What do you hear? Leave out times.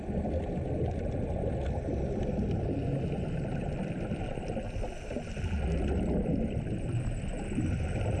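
Underwater sound on a diver's mask-mounted camera: scuba regulator exhaust bubbles and water rushing past, a continuous low bubbling and rushing that swells and eases as the diver breathes and swims down.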